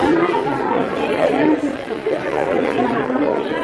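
Indistinct chatter of several people talking at once, close by.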